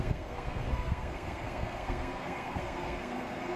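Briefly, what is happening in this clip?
Conventional lathe running with its spindle and chuck turning slowly, around 80 RPM: a steady mechanical rumble with irregular low knocks.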